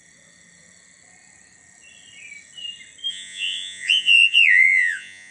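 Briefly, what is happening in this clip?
Black-breasted oriental magpie-robin singing: about five loud bursts of sharp, downward-sliding whistled notes, with softer chirps between the phrases. A faint steady high tone sounds underneath.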